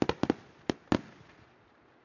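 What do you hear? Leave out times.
Aerial firework shells bursting in a long, irregular series of loud bangs, often several in quick succession, each with a short echo.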